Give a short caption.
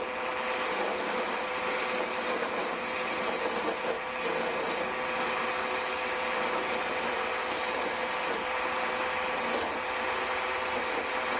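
Electric mini wood lathe running with a steady motor whine while a hand-held chisel cuts a spinning wooden spindle.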